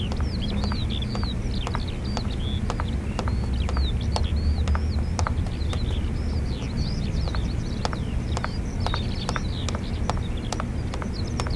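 Birds chirping steadily over a low outdoor hum, with sharp clicks of footsteps on pavement about twice a second.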